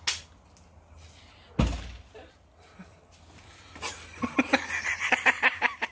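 An SUV's rear hatch slamming shut with one loud, heavy thud about one and a half seconds in, over a steady low hum. Near the end comes a quick run of short, sharp sounds, and then the sound cuts off.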